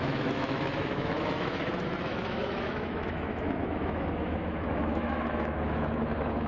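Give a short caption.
Helicopter flying low overhead, loud: a deep rotor throb with engine whine, its pitch sliding down as it passes and moves off.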